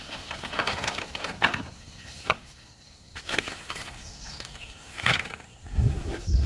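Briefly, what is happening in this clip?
Dry bamboo canes clattering and rustling in irregular short bursts as they are handled and bound into a bundle with a cord.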